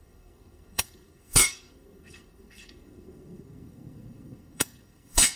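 Two air rifle shots about four seconds apart at long range, each a sharp crack followed about half a second later by a louder, longer pop. Two faint clicks come between them.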